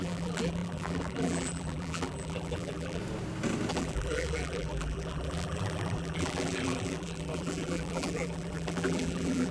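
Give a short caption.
Jeep Cherokee XJ engine running on an off-road trail.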